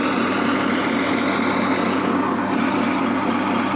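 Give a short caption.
Radio-controlled model wheel loader working: several motor whines rise and fall in pitch as it drives and lifts its bucket, over a steady engine-like hum.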